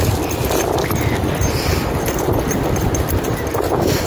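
Footsteps of a person walking on a snowy, slushy pavement, picked up with a steady low rumble of handling and wind noise on the handheld phone's microphone.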